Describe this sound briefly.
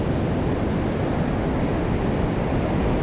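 Steady, even rushing of sea surf and rain, with no single wave break or other event standing out.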